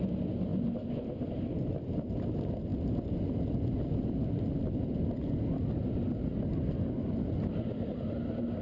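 Loud, steady rush of wind buffeting the microphone on board an inverted roller coaster at speed, over the low rumble of the train running along the track.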